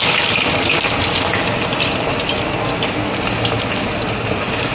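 Chopped onions sizzling in hot ghee in a clay handi (earthenware pot), just added to start browning. The sizzle is loud at first and settles within about two seconds to a steady, lower sizzle.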